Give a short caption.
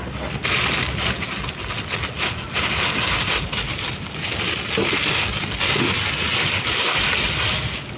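Two sharp clicks.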